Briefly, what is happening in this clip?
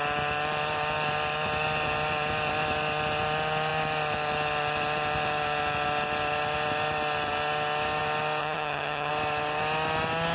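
Gas chainsaw on a homemade chainsaw mill running at high throttle, ripping lengthwise through a red pine log.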